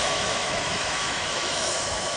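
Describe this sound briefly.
Turbine engine of a large-scale RC AgustaWestland AW139 model helicopter in flight: a steady high turbine whine, its pitch creeping slightly upward, over an even rushing noise.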